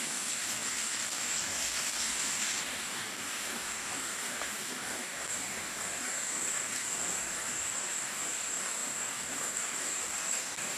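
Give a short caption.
Insects singing a steady, high-pitched note over a steady hiss.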